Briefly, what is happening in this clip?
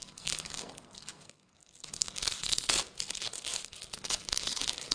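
Foil trading card pack wrappers crinkling as they are handled and torn open. The crinkling comes in three bouts.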